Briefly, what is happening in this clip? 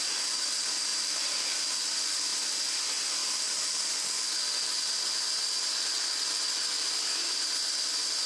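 Band saw running steadily with a constant high whine as a wooden board is fed through the blade to cut out spoon blanks.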